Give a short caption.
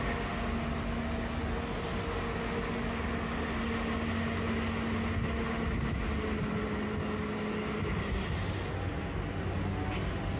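Sydney Trains Waratah double-deck electric train approaching the platform, its traction equipment humming in a few steady tones that step up and down in pitch, over a steady rumble.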